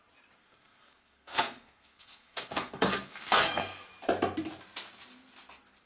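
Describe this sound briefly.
Handling noises from a bottle being drunk from and set down on the floor.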